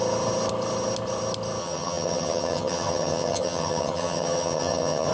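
An airbrush with its tip pushed into the port of a glass airbrush cleaning-station jar, blowing cleaner through into the jar to flush out acrylic paint, over the steady hum of the air compressor feeding it. A few faint clicks sound through it.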